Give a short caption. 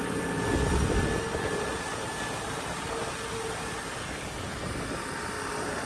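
John Deere tractor engine running steadily while pulling a PTO-driven rotary hay tedder through cut hay.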